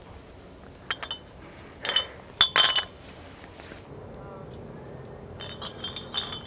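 Empty glass beer bottles clinking against one another as they are handled and shifted in a pile, in several short clusters of bright ringing clinks, the loudest about two and a half seconds in.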